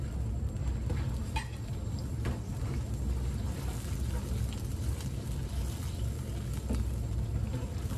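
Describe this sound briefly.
Sliced pork and onions sizzling in hot oil in a steel wok, stirred with a metal ladle that scrapes and knocks against the pan.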